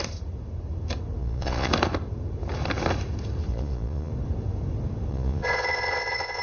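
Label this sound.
telephone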